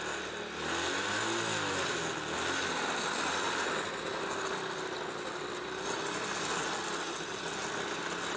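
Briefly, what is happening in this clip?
Small 125 cc quad (ATV) engine running under way.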